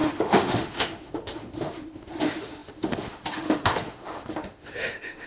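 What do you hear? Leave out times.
A cat rummaging in an open wooden kitchen drawer: irregular rattling, clattering and rustling of the drawer's contents in bursts, as packets and papers are pawed about and knocked out onto the floor.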